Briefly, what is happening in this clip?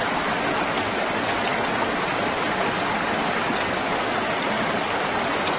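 Small forest stream spilling down a mossy rock cascade: a steady, unbroken rush and splash of running water.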